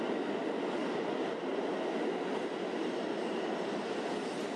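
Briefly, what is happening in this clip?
New York City subway train pulling out of the station.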